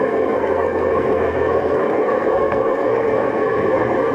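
Large-scale model Shay locomotive running right behind the camera car: a steady mechanical whir of its drive and wheels on the rails.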